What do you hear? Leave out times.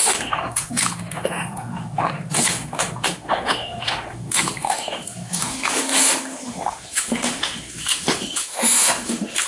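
Noodles being slurped and chewed: several wet sucking slurps.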